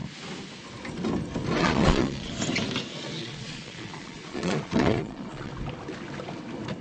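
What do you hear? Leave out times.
Canoe being paddled: paddle strokes swishing and splashing in the water, with knocks and clicks against the hull.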